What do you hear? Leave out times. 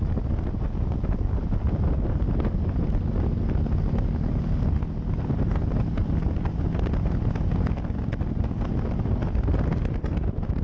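Motorcycle engine running at road speed, with wind rushing over the helmet-mounted camera's microphone.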